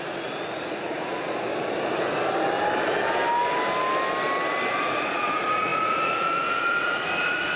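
A Harrier's Rolls-Royce Pegasus turbofan runs on the ground with a loud rushing noise. About two seconds in, a strong whine joins it and rises steadily in pitch as the engine spools up.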